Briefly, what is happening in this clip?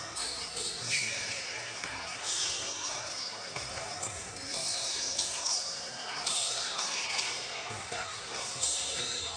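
Basketball being bounced on a hardwood court during live play, with sneakers squeaking and players' voices, echoing in a large gym.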